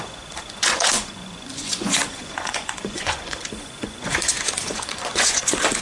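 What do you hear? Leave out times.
Clear plastic shrink wrap being torn and peeled off a booster box of trading cards, in irregular crinkling crackles.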